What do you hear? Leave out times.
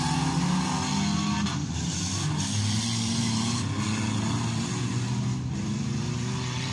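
Several demolition derby cars' engines revving up and down at once, overlapping as the cars drive and manoeuvre in the arena.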